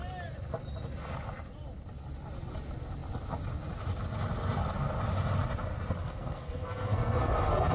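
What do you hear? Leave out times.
A small MPV's engine pulls under load up a steep, rough gravel slope and grows louder as it approaches.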